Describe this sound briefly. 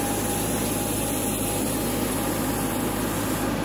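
Steady hum and whine of engines on an airport apron.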